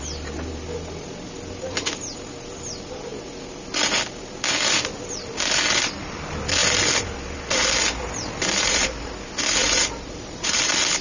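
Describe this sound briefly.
Arc welder crackling in about a dozen short bursts as tack welds go onto the bent corner of a steel T-bar.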